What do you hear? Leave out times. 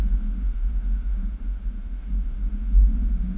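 2007 Jeep Wrangler Unlimited's 3.8-litre V6 and drivetrain running at crawling speed through a creek bed, heard as a steady deep rumble.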